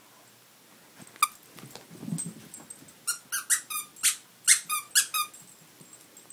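Squeaky plush duck toy being bitten by a Miniature Pinscher: one squeak about a second in, then a quick run of about nine squeaks.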